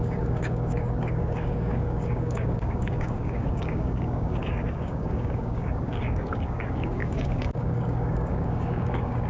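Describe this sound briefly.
Calico cat eating soft wet cat food from a bowl: many small, irregular wet chewing and lapping clicks over a steady low hum.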